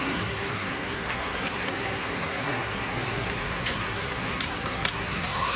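A few sharp clicks as a fuel pressure gauge's fitting is handled and connected to a motorcycle fuel pump's outlet, over a steady mechanical hum. A short rising whine comes near the end.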